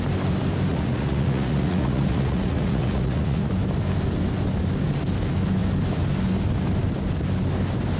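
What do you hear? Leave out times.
Hydrofoil boat's engine running with a steady low drone, under the rush of the wake water and wind buffeting the microphone.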